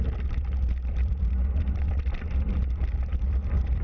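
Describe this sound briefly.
Mountain bike rolling fast down a dirt singletrack: a steady low rumble of wind on the microphone and tyre noise on the trail, with occasional short rattles and knocks as the bike goes over bumps.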